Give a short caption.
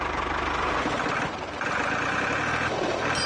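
Tractor engine sound running steadily.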